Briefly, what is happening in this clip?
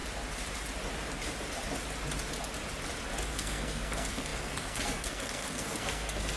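Steady rain falling: a dense, even hiss with scattered sharper drop ticks.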